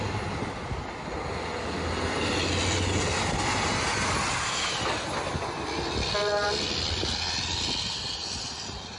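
Diesel semi truck pulling a loaded scrap-metal trailer passing close by, engine and tyres rising to a peak and then fading as it drives away. A short pitched toot sounds about two-thirds of the way through.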